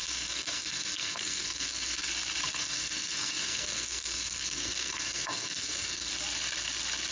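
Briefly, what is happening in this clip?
Pancake and slices of Spam frying in a nonstick pan, a steady sizzle with a few sharp clicks.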